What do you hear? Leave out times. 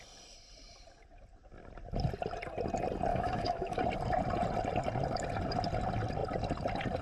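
Scuba diver breathing through a regulator underwater.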